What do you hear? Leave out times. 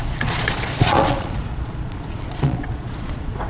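A thin plastic bag rustling as it is handled.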